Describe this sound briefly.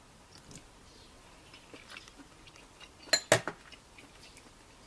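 Tableware sounds while eating: scattered clicks and clinks of a metal fork against dishes.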